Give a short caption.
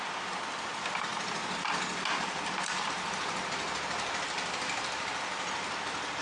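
Scattered sharp clicks and taps of a screwdriver working against the plastic and metal parts inside a stripped-down Epson L-series printer chassis, over a steady background hiss.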